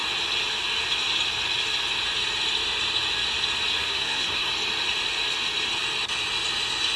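A steady, even hissing noise from a short video playing on a phone, starting abruptly and cutting off just before the end.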